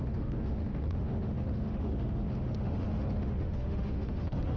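Car cabin noise while driving: steady engine and road rumble, recorded so loud that it clips and distorts.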